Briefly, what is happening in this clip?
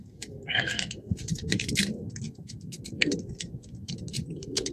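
Wood campfire burning, crackling and popping in irregular sharp snaps over a low rumble of the flames.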